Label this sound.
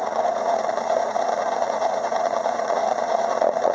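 metal lathe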